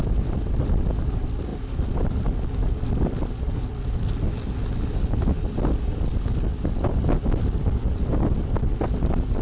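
Loud wind buffeting on a microphone carried on a moving bicycle: a low rumble with uneven gusts.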